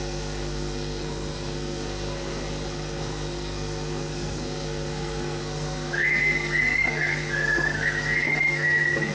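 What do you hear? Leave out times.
Steady electrical mains hum on the recording.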